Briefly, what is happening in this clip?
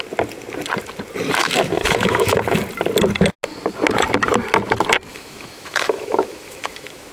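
Water sloshing and bubbling around a camera held underwater, coming in irregular bursts.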